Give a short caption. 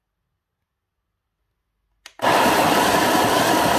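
A short click.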